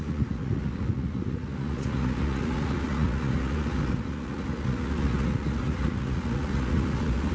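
Airbus A330-243F freighter's Rolls-Royce Trent 700 jet engines running at low taxi power: a steady jet noise with a low, even hum.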